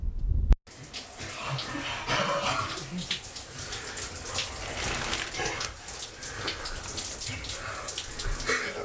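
Shower running: an even hiss of water spray in a shower stall. Before it, a low rumble of wind on the microphone cuts off abruptly about a second in.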